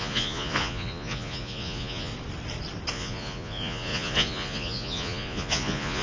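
Dry twigs and leaf litter crackling and snapping as a hunter and his dogs push through leafless brush, with scattered sharp clicks, the sharpest about six seconds in. A brief high whine-like sound comes about four seconds in.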